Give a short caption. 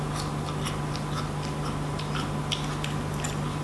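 A person biting and chewing juicy fresh fruit close to the microphone: scattered small wet clicks and mouth sounds, with a steady low hum underneath.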